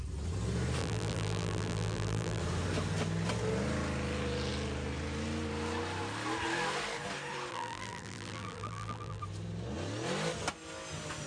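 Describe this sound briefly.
A car engine revving hard over and over.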